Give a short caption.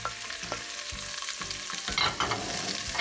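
Chopped vegetables sizzling in a stainless steel pot on a gas hob, with knocks and clatter as the pieces are tipped in and stirred with a wooden spatula.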